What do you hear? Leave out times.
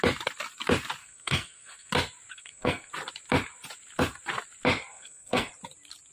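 A short, heavy parang (machete) chopping into the trunk of a woody weed tree.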